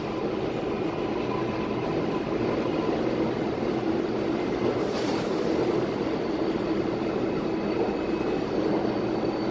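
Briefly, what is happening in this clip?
R188 subway trains in an underground station.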